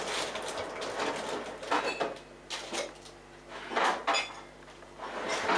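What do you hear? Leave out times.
Bosch Logixx front-loading washing machine drum turning slowly, a polyester dressing gown tumbling and water sloshing in irregular swishes with a few light knocks, under a faint motor hum. This is the wash tumble after the machine has sensed a mini load, before the main wash.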